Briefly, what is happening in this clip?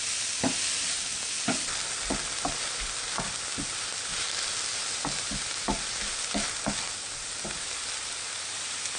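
Maitake and shimeji mushrooms with onion sizzling in a hot frying pan, stirred with a wooden spatula that clicks and scrapes against the pan.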